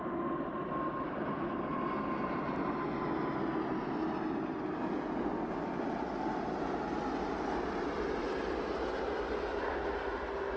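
Jet airliner's engines passing close by: a loud, steady rush with whining tones that drift slowly in pitch.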